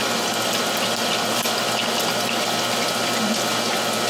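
Steady rain falling on a wet wooden deck, with scattered sharp drip ticks at irregular moments.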